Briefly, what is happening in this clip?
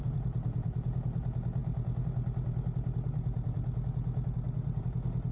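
Motorcycle engine idling steadily with an even low pulse, the bike standing still in traffic.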